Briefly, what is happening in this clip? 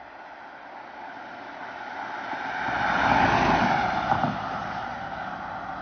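Emergency doctor's car on a blue-light run driving past at speed.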